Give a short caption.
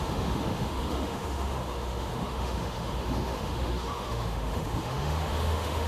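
Kubota DC-60 combine harvester running while harvesting rice: its diesel engine and threshing gear make a steady, dense mechanical din.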